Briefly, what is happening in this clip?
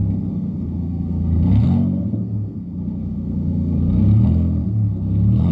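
2007 Dodge Grand Caravan's 3.3-litre V6 through a straight exhaust, muffler and resonator deleted, exiting through a turn-down pipe after the catalytic converter.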